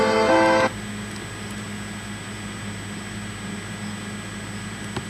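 Piano accompaniment holding its last chord, which stops about half a second in. A steady low electrical hum and room noise follow, with one faint click about four and a half seconds in.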